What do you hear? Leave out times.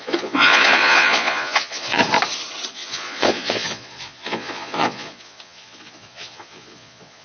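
Rubber coolant hose being worked onto its metal pipe by hand and with a pry bar: irregular scraping, rubbing and clicking of rubber, metal and tool.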